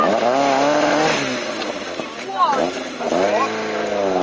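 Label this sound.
car engine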